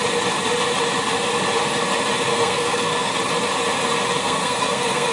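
Petrol pressure burner of an NVA Kleinküche field kitchen running, a steady rushing noise with an even tone held in it.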